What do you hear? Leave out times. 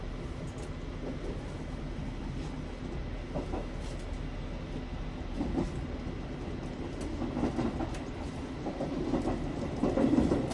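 Train running, heard from inside the front car: a steady rumble of wheels on rail with occasional faint clicks.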